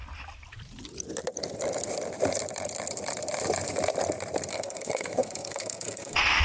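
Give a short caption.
Kayak paddle strokes splashing in lake water, with wind buffeting the action camera's microphone.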